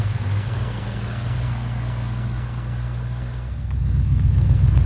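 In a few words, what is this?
truck engine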